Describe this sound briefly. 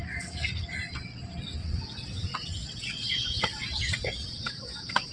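Birds chirping over steady outdoor background noise.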